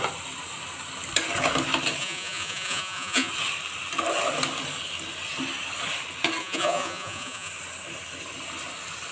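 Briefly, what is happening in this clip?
Chicken pieces sizzling as they fry in masala in an aluminium pressure-cooker pot.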